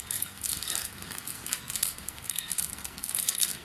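Plastic seasoning sachets from a packet of Korean spicy instant noodles crinkling as they are handled, in a rapid, irregular crackle.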